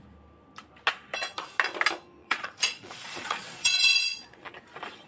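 Parts of a baby rocker being handled during assembly: metal tubes and hard plastic pieces clinking and knocking against each other and the floor in a string of sharp clicks. A short ringing note comes about three and a half seconds in.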